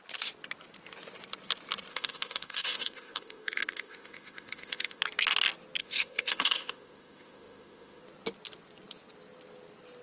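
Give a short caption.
Small metal parts of a motorcycle mirror and a screwdriver being handled while the mirror is taken apart: irregular metallic clinks, taps and short scrapes, one of them ringing briefly.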